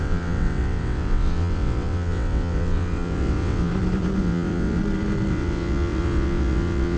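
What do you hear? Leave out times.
Motorcycle engine running at steady high revs under way, its note climbing slowly as the bike speeds up.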